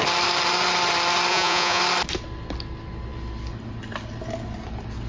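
KitchenAid countertop blender's motor running with a steady whine, blending a smoothie with frozen pineapple chunks; it is loudest in the first half-second and cuts off suddenly about two seconds in. A few faint knocks follow.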